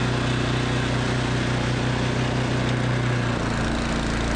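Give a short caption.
Snowblower's small single-cylinder engine running steadily, its note shifting a few times, during a test run after a belt replacement.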